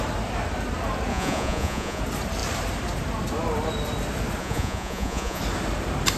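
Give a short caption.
Steady low noise of a busy fish-market floor with indistinct background voices.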